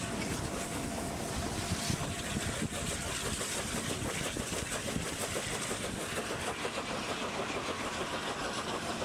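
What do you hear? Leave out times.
BR Standard Class 8 4-6-2 steam locomotive No. 71000 under way, heard from its footplate: a steady running noise of the engine and wheels on the rails, with a dense rapid rhythm.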